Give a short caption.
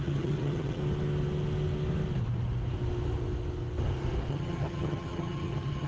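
Honda CB750 air-cooled inline-four engine running on the move.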